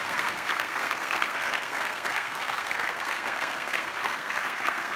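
Theatre audience applauding steadily: a dense, sustained clapping from many hands that keeps going without letting up.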